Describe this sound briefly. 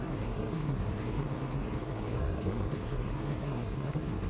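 A car driving, its engine hum and road noise heard from inside the cabin.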